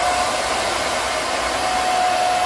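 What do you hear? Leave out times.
Handheld hair dryer running steadily during a blow-dry, the rush of air carrying a constant whine from its motor.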